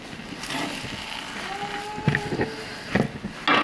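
A spatula stirring and tossing biryani rice in a large cooking pot: soft scraping, a couple of knocks against the pot, then a quick run of loud clattering near the end.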